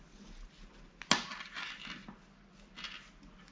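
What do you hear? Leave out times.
Braided rope rustling and rubbing as it is pulled through a metal carabiner and worked into a knot by hand, with a few short sharp clicks of handling scattered through it.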